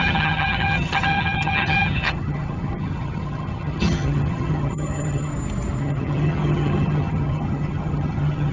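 Fire apparatus diesel engines idling, with a backup alarm sounding until about two seconds in. There is a short burst of noise about four seconds in.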